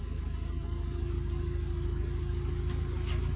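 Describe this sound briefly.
Forklift engine running steadily with a low, pulsing rumble.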